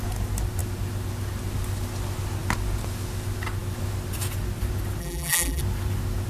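Makeup items being handled by hand over a glass dish: a few faint taps and clicks, then one sharp, loud click about five and a half seconds in, over a faint steady hum.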